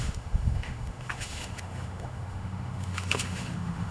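Hooked largemouth-type bass thrashing and splashing at the water surface, with a burst of splashing in the first second, then smaller sloshes and drips.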